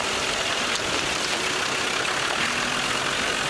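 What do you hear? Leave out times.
A 4x4 vehicle's engine running steadily at low speed while crawling along a loose dirt track, under an even rushing noise.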